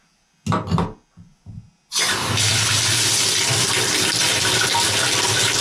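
Water coming on through a Delta single-handle tub/shower valve and running hard and steadily from the tub spout, starting suddenly about two seconds in.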